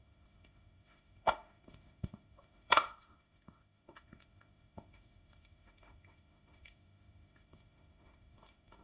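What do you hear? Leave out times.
Small dog eating wet food from a stainless-steel bowl: faint, sparse chewing and licking clicks.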